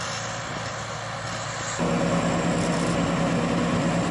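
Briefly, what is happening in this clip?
Thai Seng Yont rice combine harvester's engine running steadily while it unloads threshed rice into a six-wheel truck.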